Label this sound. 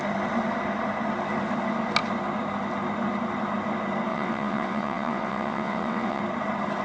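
hum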